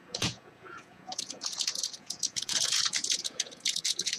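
Foil wrapper of a 2017 Bowman Chrome baseball card pack crinkling as it is handled and torn open: one sharp click about half a second in, then quick crackling that grows denser over the last two seconds.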